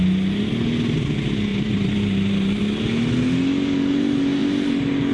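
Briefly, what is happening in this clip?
Limited Super Stock pulling tractor's diesel engine at full throttle while pulling the sled.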